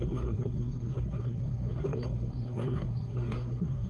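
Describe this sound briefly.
A person chewing a mouthful of crunchy caramel popcorn: faint, irregular crunches over a steady low hum.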